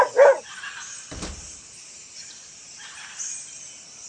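Dog barking twice in quick succession, two short barks, followed about a second later by a single dull thump.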